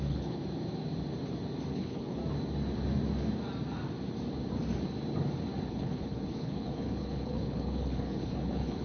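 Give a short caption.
Hong Kong Light Rail Phase I car running between stops, heard from inside the passenger cabin.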